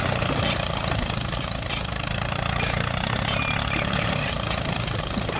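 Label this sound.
tractor engine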